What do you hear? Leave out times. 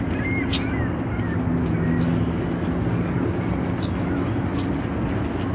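Electric bike riding along a gravel trail: a steady low motor hum over a rumble of tyres and wind.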